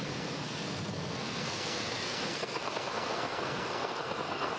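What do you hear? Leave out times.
The Old Bridge of Mostar being shelled and collapsing.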